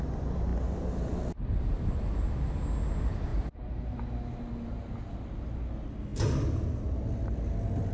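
Outdoor street noise: a steady heavy low rumble, broken twice by brief dropouts, with a sudden louder rise about six seconds in.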